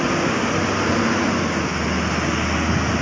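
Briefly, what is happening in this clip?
Hino 500 dump truck's diesel engine running loud and steady as the truck drives along a rough dirt haul road.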